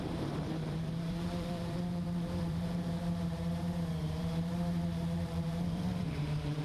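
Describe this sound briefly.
Multirotor drone's electric motors and propellers humming steadily, heard from the aircraft itself, the pitch wavering up and down a little as it climbs and turns.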